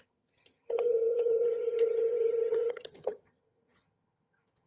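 Ringback tone of an outgoing phone call heard over speakerphone: one steady ring lasting about two seconds, starting about a second in, while the call waits to be answered. A short click follows.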